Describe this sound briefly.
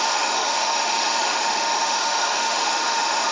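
Steady whirring hiss of a wood lathe running, with no distinct cutting or scraping strokes.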